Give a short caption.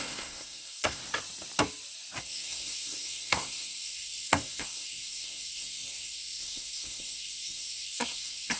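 Wood being chopped.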